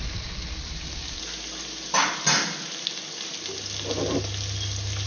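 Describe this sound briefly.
Sliced onion, carrot and bell pepper sizzling in a hot frying pan while being stirred.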